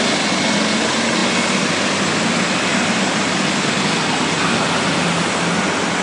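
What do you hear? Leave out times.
Road traffic passing on a multi-lane highway, with steady engine and tyre noise.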